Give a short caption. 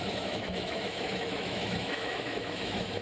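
A McLaren GT race car's engine heard from inside the cockpit, holding a steady high note.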